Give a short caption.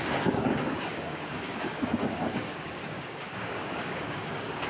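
Heavy rain pouring onto a flooded paved courtyard, a dense steady hiss of drops splashing into standing water.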